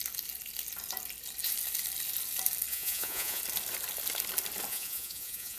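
Hot garlic-seasoned oil sizzling in a skillet as frozen chicken pot stickers are laid in flat side down, with a steady hiss and scattered crackles and spits of oil.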